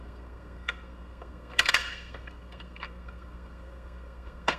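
Sharp metallic clicks and clatters from a handheld caulking gun being worked: single light clicks, a loud cluster about two seconds in, and two loud clicks near the end.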